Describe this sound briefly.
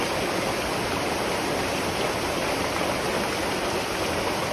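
River water flowing steadily: an even, unbroken rushing.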